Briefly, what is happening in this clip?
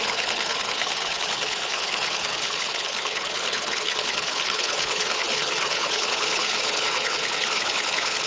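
Toyota 2NZ-FE 1.3-litre four-cylinder petrol engine idling warm, with a fast, even ticking from the top of the engine, which a Toyota mechanic judged normal.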